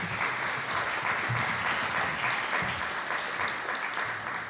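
Audience applauding steadily, a dense patter of many hands clapping that begins to die away near the end.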